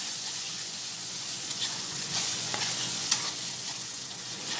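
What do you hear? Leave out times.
Chopped onions, green chillies and curry leaves sizzling steadily in hot oil in a kadai, stirred with a steel spoon that scrapes and clicks against the pan now and then.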